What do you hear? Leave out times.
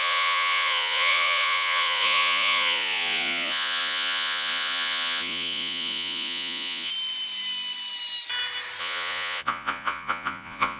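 Handheld power tool carving wood: a loud motor whine whose pitch sags as the tool bites into the wood, changing abruptly a few times.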